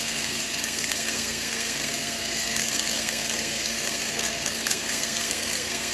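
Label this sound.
arc welding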